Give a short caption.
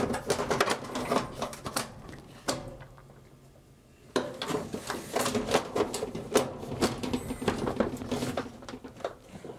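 Irregular clattering, clicking and knocking of a dryer's control console panel and its wiring being handled, lowered and set back into place.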